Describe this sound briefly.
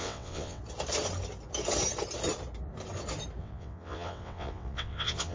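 Metal hand tools clinking and rattling in irregular bursts.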